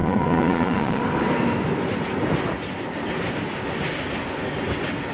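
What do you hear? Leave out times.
Freight train.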